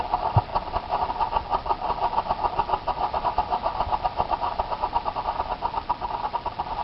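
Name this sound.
firework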